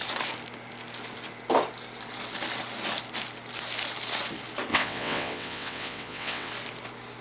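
Clear plastic wrap crinkling as a wrapped computer case is handled, with two sharper clicks about one and a half and four and a half seconds in.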